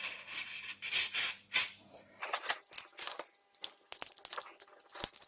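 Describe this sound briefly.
Soft scraping and rustling.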